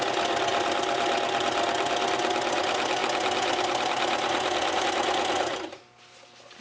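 Singer sewing machine fitted with a walking foot running steadily, stitching a wide three-step zigzag that binds fold-over elastic onto PUL fabric; it stops about five and a half seconds in.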